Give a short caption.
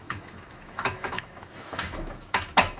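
Metal clanks, clinks and scrapes as a homemade metal pipe-frame valve spring compressor is handled and fitted onto an engine cylinder head. The knocks and rattles come irregularly.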